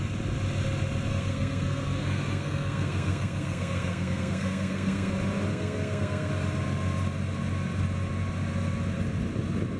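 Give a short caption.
John Deere 7280R tractor engine running steadily under load as it drags a laser-controlled levelling blade through loose soil, its pitch rising and falling a little.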